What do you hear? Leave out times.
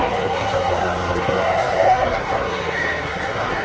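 E233-6000 series electric train heard from inside the car: the traction motors whine in several tones that slide slowly down in pitch as the train slows, over a steady rumble of wheels on rail.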